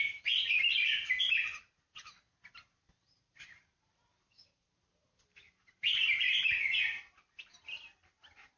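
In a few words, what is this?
bulbul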